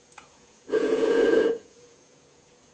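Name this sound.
ignition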